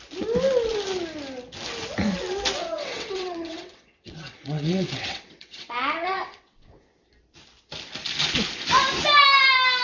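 Young children's wordless voices, pitch rising and falling in short calls, with a longer falling call near the end, over crinkling of brown wrapping paper being torn off a present.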